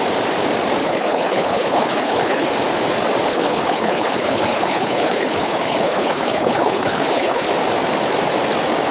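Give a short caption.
Himalayan mountain river rushing steadily, a constant even noise of flowing water.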